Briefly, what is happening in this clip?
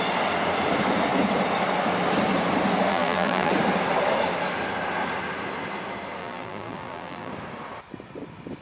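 A Voyager diesel-electric multiple unit passing at speed.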